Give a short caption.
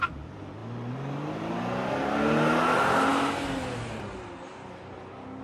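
Car engine revving up.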